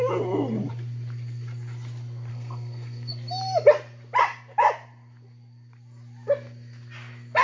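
A dog barking: a few short barks about three and a half seconds in and more near the end, over a steady low hum.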